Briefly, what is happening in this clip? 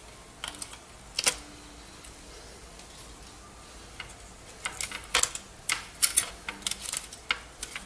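Small sharp clicks and taps from hands working on a computer keyboard's plastic membrane and its metal backing plate.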